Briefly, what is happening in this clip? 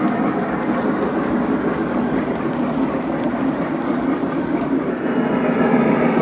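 Lionel O-gauge model train cars rolling past on the track, a steady rumble and clatter of metal wheels.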